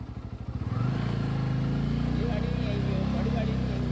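Motorcycle engine heard from the rider's seat, first running at low revs with evenly spaced firing pulses, then about a second in opening up and pulling harder with a louder, steady engine note and wind noise as the bike rides on.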